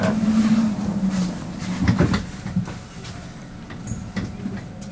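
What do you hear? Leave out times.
Interior noise of a Stockholm commuter train carriage: a low hum that swells and fades.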